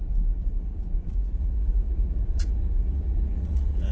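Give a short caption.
Steady low rumble of road and engine noise heard from inside a car's cabin while cruising on an expressway.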